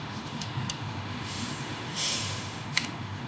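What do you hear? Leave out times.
Plastic Lego bricks clicking as they are pressed together and set down on a hard tabletop: a few sharp, scattered clicks over faint hiss.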